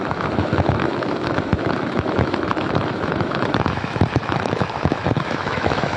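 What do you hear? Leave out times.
Cloudburst rain pelting standing floodwater on a street: a dense, loud patter of drops, with water running down into a street drain.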